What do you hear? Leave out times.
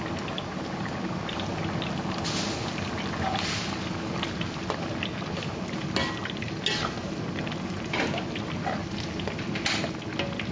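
Food cooking in a pan with a steady hiss, while a metal utensil clinks and scrapes against the pan now and then as it is stirred.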